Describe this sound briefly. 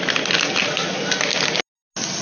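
A pot of water at a rolling boil hisses and bubbles as pearl couscous is poured in.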